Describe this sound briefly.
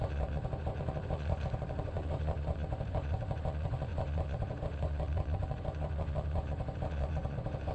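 A vehicle engine idling steadily.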